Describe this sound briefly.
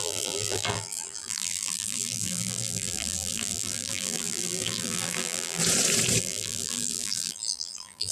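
Egg-and-flour tuna pancake batter sizzling in oil in a frying pan: a steady high hiss with crackles, broken by a few short silences.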